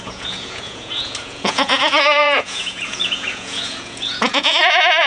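Doe goat in labour bleating twice, two long wavering calls that drop in pitch at the end, as she pushes out a kid.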